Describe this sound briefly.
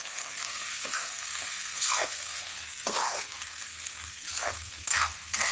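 Sliced onions sizzling steadily in hot oil in an aluminium kadhai, frying down.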